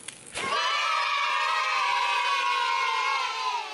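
A single high-pitched scream starting less than a second in, held for about three seconds and slowly falling in pitch.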